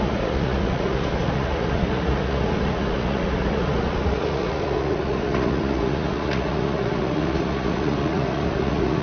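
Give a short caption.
Mondial A-08 electric fan heater running: a steady fan whoosh with a low hum.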